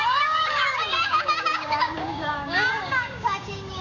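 Several young children talking and calling out over each other, their high voices overlapping.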